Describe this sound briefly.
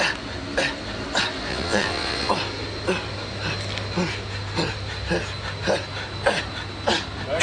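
A man breathing hard in short, sharp exhales or grunts through a set of push-ups, over a steady low hum.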